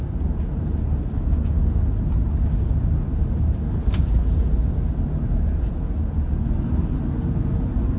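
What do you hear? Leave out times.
Volvo B11RT coach's rear-mounted six-cylinder diesel engine and road noise heard from inside the passenger cabin on the move: a steady low rumble.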